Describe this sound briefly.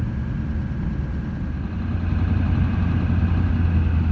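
Road noise inside a moving car.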